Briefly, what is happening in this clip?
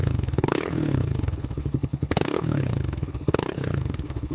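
Honda TRX400EX ATV's single-cylinder four-stroke engine running through a Sparks aftermarket exhaust.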